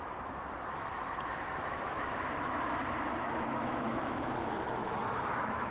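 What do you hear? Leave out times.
Airbus A320-231's IAE V2500 turbofan engines at takeoff thrust as the airliner rolls, lifts off and climbs away.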